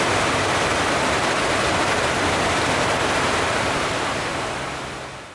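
Steady rushing street ambience with no distinct events, fading out about five seconds in to silence.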